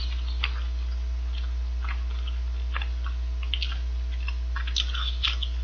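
A person chewing boiled dumplings with the mouth closed: soft, scattered wet clicks and smacks, with a sharper click about five and a half seconds in, over a steady low hum.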